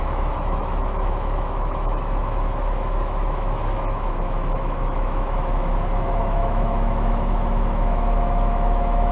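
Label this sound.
crane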